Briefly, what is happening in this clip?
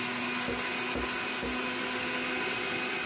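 Electric juicer motor running steadily while celery stalks are pushed down its feed chute, with irregular sharp cracks and knocks as the stalks are shredded.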